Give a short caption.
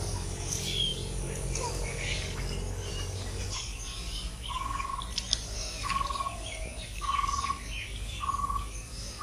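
Birds calling: scattered high chirps.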